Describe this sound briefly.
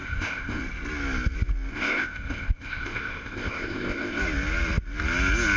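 Dirt bike engine revving up and down as the throttle is worked over a rough trail, its pitch rising and falling over and over with brief drops when the throttle is chopped.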